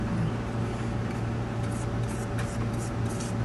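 Paintbrush bristles stroking sealer onto a carved poplar board: a run of quick, soft scratchy strokes in the second half, over a steady low hum.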